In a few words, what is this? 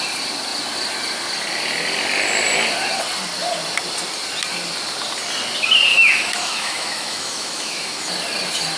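insects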